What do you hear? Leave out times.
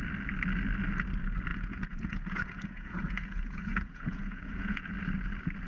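A bike rolling fast over a dirt forest trail: a steady rumble of tyre and wind noise on the camera, broken by frequent short rattles and knocks as it goes over bumps and roots.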